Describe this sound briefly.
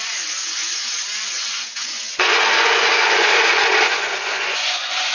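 Power tools working wood in turn.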